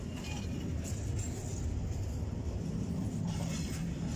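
Container freight wagons rolling past on the rails, a steady low rumble of wheels on track with a few short, sharp clicks and rattles.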